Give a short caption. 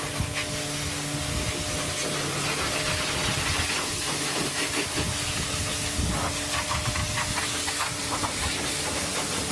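Pressure washer spraying water onto a car's paintwork: a steady, continuous hiss with a steady machine hum underneath and small scattered knocks.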